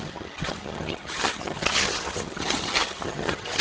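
Footsteps crunching through dry fallen leaves at a steady walking pace, about two steps a second.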